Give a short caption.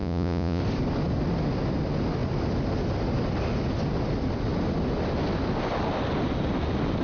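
A vehicle driving along a road, heard from inside through an open window.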